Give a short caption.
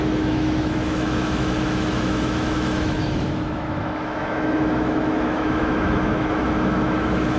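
Toro Groundsmaster 7210 zero-turn ride-on mower running steadily under way with its rotary deck: a constant engine-and-blade drone with one steady tone, heard from the operator's seat.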